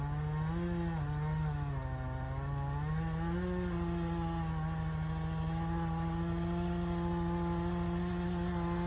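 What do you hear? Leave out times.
Two-stroke chainsaw at full throttle cutting into a large tree trunk.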